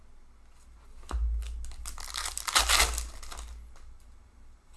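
Hockey trading cards handled by hand: a crinkly rustle that swells for a second or two around the middle, with a few light clicks and bumps.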